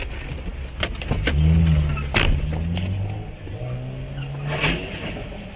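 A car engine running, its pitch rising as it speeds up and then falling back, twice, with several short sharp clicks over it, the loudest about two and a half seconds in.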